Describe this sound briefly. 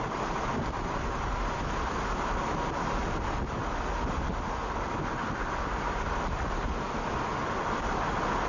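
Steady rushing noise of a moving car on the road, with wind buffeting the microphone.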